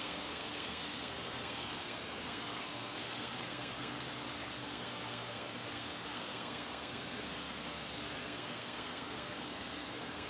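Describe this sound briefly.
Crickets chirping in a steady, high-pitched trill, with a fainter, evenly pulsed chirp beneath it.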